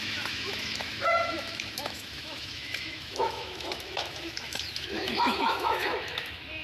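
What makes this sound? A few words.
dog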